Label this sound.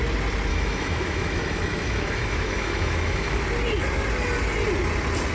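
bus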